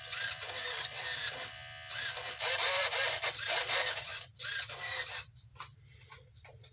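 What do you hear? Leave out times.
Standard-size RC airplane servos (Airtronics 94102, Tower Hobbies TS-53 and Futaba S3010) whirring in a series of short bursts as they are swung back and forth.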